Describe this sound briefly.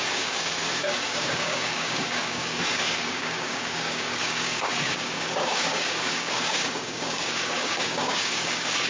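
Rice and beans sizzling in a hot frying pan as they are stirred with a wooden spoon.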